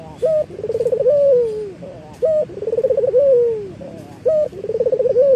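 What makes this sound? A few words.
dove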